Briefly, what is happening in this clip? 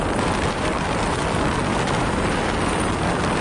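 Steady wind rush over the microphone and road noise from a Honda PCX scooter riding at speed.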